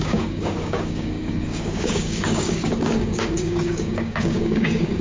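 Light scattered clicks and taps from spice containers and a plastic measuring spoon being handled, over a faint steady hum.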